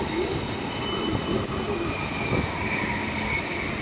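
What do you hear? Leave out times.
West Midlands Metro CAF Urbos 3 electric tram passing close by: a steady rumble of wheels on rail.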